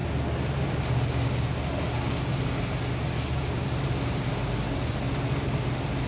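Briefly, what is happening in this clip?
Stick-welding arc crackling and hissing steadily as the electrode burns along a steel plate joint, over a steady low hum.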